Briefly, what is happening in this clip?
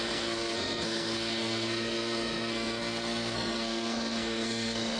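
Kubota GC-S500 walk-behind mower's two-stroke engine running steadily at working speed while cutting grass.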